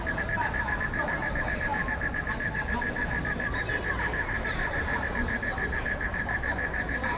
At the lake, A lot of people waiting for fireworks, Frogs sound
Please turn up the volume a little. Binaural recordings, Sony PCM D100+ Soundman OKM II